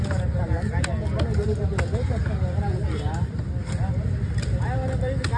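Busy market din: many people talking at once over a steady low engine rumble. Short sharp clicks of a heavy knife striking the fish and the wooden chopping block come at irregular intervals.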